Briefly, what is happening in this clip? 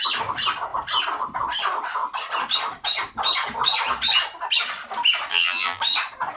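Caged chukar partridges giving the hıngırma call: a fast, continuous chatter of rapid pulses that runs on with only brief breaks.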